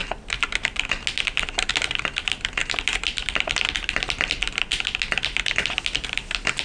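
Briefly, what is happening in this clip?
Steady typing on a custom mechanical keyboard: a KBD8X MKII TKL with lubed and filmed Alpaca V2 linear switches in a polycarbonate plate, under PBT keycaps. A dense, even run of keystrokes with a couple of brief pauses.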